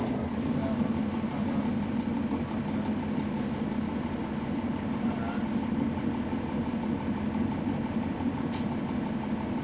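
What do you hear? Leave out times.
Cummins ISL9 straight-six diesel of a NABI 40-SFW transit bus, heard from on board, running steadily with a low drone.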